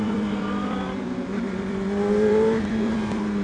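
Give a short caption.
Honda CBR600RR's inline-four with an Akrapovic exhaust running under way, heard from the rider's seat.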